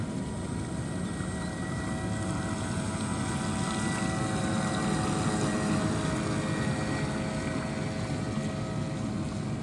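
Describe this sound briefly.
Brushless electric motor of a 1 m RC model cruiser running with a steady, high whine, with water churning at the hull and stern.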